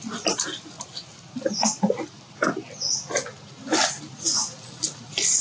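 Macaque sounds: short high squeaks and soft clicks, scattered with quiet gaps, with one longer thin squeak near the end.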